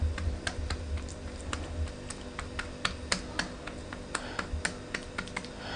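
Light, irregular clicks and taps as a silicone spatula presses chopped nuts into soft kalakand in a metal tray, with a few dull low thuds in the first two seconds.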